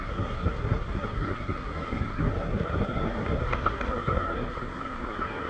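Ocean swell surging and breaking in white water against a rock ledge, with wind rumbling on the microphone.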